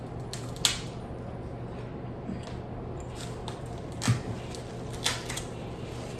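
Crab leg shell being cracked and snapped apart by hand, giving a few sharp cracks: one about half a second in, then a cluster in the second half, the loudest a little past the middle.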